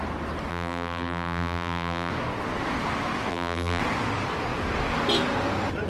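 City street traffic: cars passing with a steady low rumble, one vehicle swelling past about four seconds in. A brief high pitched sound stands out near the end.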